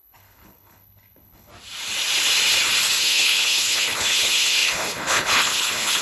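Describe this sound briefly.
Aerosol brake cleaner sprayed in five short hissing bursts into a motorcycle's handlebar starter switch unit to clean its contacts.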